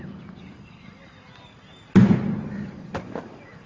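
Slow single beats on a military band's bass drum: the ring of one beat dies away at the start, and another heavy beat lands about two seconds in and rings for about a second.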